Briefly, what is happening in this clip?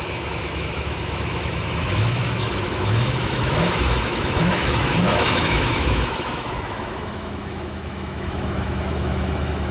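1997 Ford Explorer's 5.0 (302) V8, with GT40 heads, a Flowmaster Flow Monster two-chamber muffler and the stock air intake, idling.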